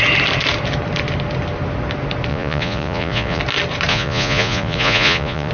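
Clear plastic snack bag crinkling and crackling as it is handled and slit open with a knife: a run of small clicks, with louder bursts of crinkling near the start and about three and a half and five seconds in.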